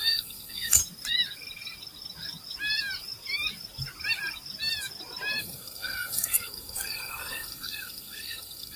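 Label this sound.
bird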